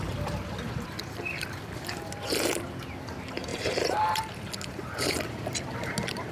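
Spoon scraping and clinking against a glass dessert cup of lotus seed dessert, a few short strokes about a second apart, with eating sounds.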